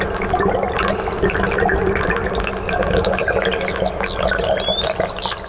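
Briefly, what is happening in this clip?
Water running and bubbling, like a stream.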